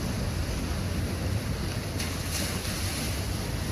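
Sea waves washing and splashing against the boulders of a rock breakwater, with wind rumbling on the microphone.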